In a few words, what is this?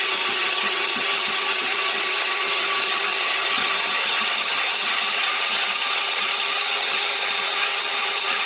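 hand mixer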